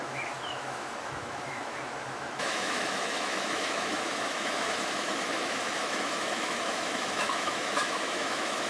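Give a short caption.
Spring water running steadily from a spout and splashing onto stones.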